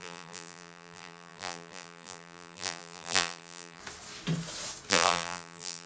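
Plastic protective sheet being peeled off a monitor screen and pulled away, crackling and rustling in irregular bursts, loudest about five seconds in.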